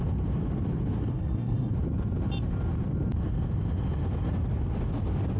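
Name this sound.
motorcycle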